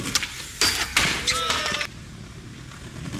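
People's voices calling out over a low, steady rumble, loudest between about a half and one and a half seconds in.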